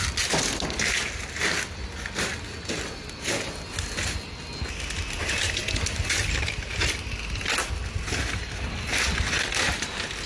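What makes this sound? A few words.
footsteps on gravel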